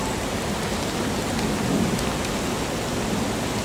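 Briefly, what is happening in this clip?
Steady rush of wind and blown snow on the microphone in a snowstorm, swelling and easing in gusts, with a low steady hum underneath.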